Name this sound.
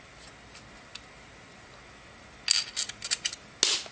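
drive handling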